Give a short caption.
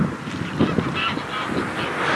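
A flock of greylag geese honking and calling in short, repeated notes.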